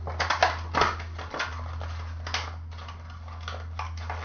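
Light, irregular clicks and soft rustling of trading cards and their packs being handled, over a steady low hum.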